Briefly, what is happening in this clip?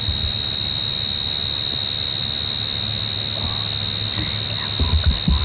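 Insects singing a steady high-pitched drone in a late-summer field.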